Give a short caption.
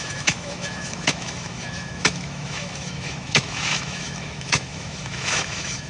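Short-handled hoe chopping into a dry termite mound.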